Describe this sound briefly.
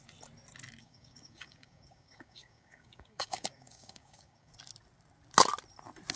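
A few scattered clicks and knocks.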